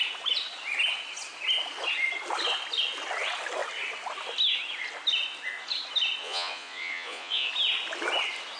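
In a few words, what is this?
birds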